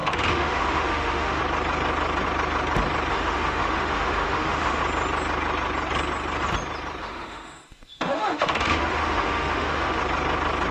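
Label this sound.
tractor engine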